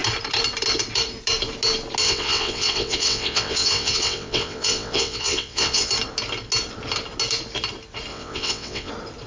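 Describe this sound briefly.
Hand ratchet clicking in rapid runs and bursts, mixed with metallic clinks of a socket and tools against the engine, as the cylinder head bolts of a small engine are run down by hand.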